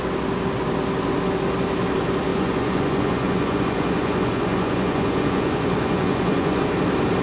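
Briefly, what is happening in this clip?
Steady machinery drone of a high-speed web offset press running, an even rushing noise with a faint constant hum that holds level throughout.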